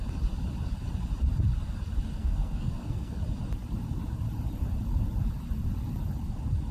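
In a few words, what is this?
rumble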